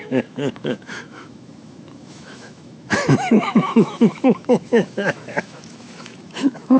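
A person's voice in quick, regular pulses about five a second: a short run at the start and a longer one from about three seconds in, without clear words.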